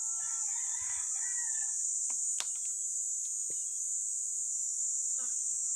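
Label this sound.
rooster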